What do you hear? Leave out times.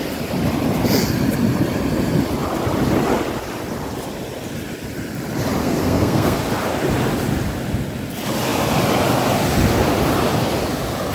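Sea waves breaking on the shore.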